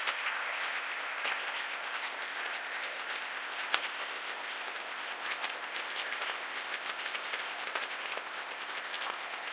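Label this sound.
background noise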